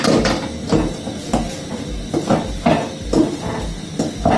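Wooden cooking spoon knocking and scraping against an aluminium pot while thick ugali (stiff maize-flour porridge) is stirred and pressed, about eight irregular knocks with the loudest right at the start. The ugali is nearly cooked.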